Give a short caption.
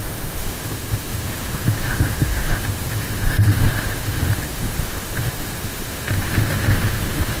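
Snowboard riding through deep powder snow: a faint low rumble and hiss that swell and fade as the board turns, with occasional small clicks.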